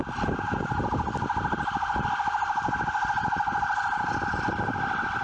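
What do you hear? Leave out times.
Fire engine siren.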